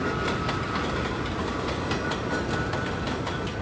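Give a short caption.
R68 subway train running past on elevated steel track: a heavy rumble with the clickety-clack of wheels over rail joints.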